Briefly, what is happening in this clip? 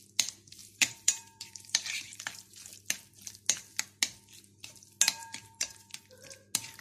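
A spoon stirring a thick yogurt mixture in a glass bowl, knocking against the glass with irregular sharp clinks, some of them ringing briefly.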